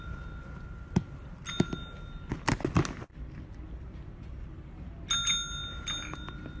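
Cat pressing a desk call bell with its paw: bright dings that ring on and fade, once about two seconds in and twice close together near the end. A short clatter of knocks comes between them.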